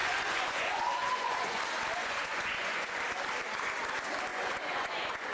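Audience applauding steadily, a dense patter of many hands clapping, with a voice rising briefly above it about half a second in.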